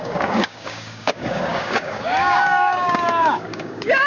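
Skateboard wheels rolling, with two sharp board clacks in the first second and a half. A person's long held shout follows.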